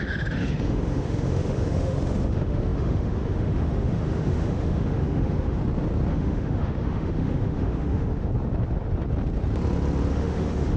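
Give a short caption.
Go-kart engine heard from on board, running hard with its pitch rising and falling through the laps.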